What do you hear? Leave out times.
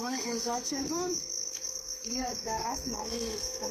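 Crickets chirping in a steady, evenly pulsing high trill, with quiet voices of people talking now and then.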